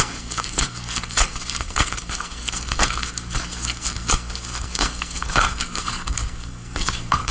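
A deck of tarot cards being shuffled by hand: the cards rustle and slap together, roughly three slaps every two seconds, over a faint steady low hum.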